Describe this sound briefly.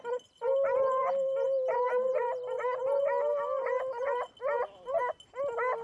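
A pack of beagles baying on a rabbit's scent line.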